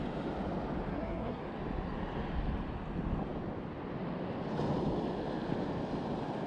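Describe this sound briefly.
Small surf waves washing in the shallows, mixed with wind buffeting the camera microphone.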